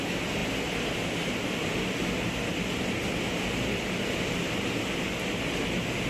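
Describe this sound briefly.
Loud, steady machinery noise of a ship's engine room: an even din with no rhythm or change.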